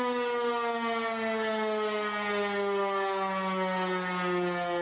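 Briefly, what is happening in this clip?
E57 electromechanical civil-defence siren sounding in a siren test. Its pitch slides downward as the rotor winds down.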